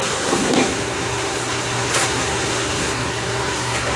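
Cast-iron lid set down on a cast-iron skillet with one sharp clank a little under a second in, then a steady, muffled hiss of food frying under the lid.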